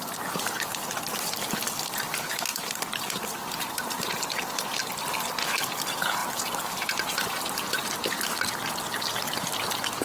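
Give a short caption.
Labrador puppies eating raw tripe and chicken: wet chewing, licking and smacking, heard as many small irregular clicks.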